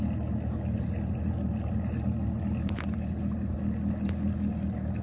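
Bass boat's outboard motor idling with a steady low hum. A sharp click comes about three seconds in, and a fainter one about a second later.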